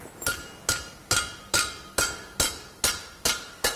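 Blacksmith's hand hammer striking a red-hot steel bar over the horn of an anvil in a steady rhythm, about two to three blows a second, the first blows ringing briefly.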